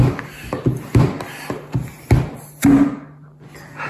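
The plunger of a toy squishy-maker pump being pushed down by hand, giving four sharp knocks about a second apart, the loudest near the end. A faint steady hum lies underneath.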